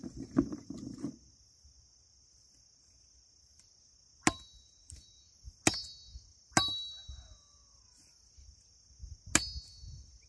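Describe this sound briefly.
Machete chopping cassava stems (maniva) into planting cuttings: sharp chops in groups of two to four, each with a brief metallic ring. A steady high insect buzz runs underneath.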